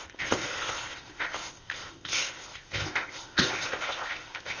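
Shredded raw cabbage, leek and parsley being stirred and tossed with a spoon and by hand in a plastic bowl: repeated crisp rustling strokes with a few sharper clicks of the spoon against the bowl.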